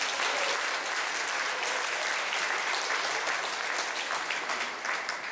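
Audience applauding: a dense, steady clatter of many hands clapping that starts to die away near the end.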